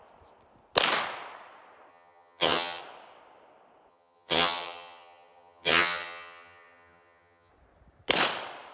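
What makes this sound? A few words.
pistol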